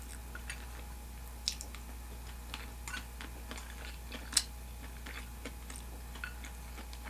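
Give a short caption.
A person eating close to the microphone: chewing.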